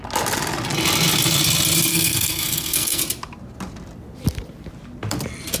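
Marbles poured from a plastic cup into a marble sorter, a dense rattling clatter lasting about three seconds, followed by a few separate clicks and knocks.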